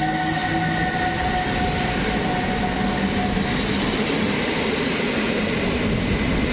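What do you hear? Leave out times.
Newag Griffin EU160 electric locomotive passing while accelerating.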